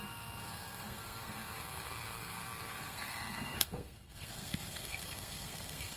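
Small DC motor of a homemade mini water pump whining steadily as it spins up and runs, cut off by the click of its rocker switch about three and a half seconds in. After that comes a steady hiss as the pump's stream of water splashes.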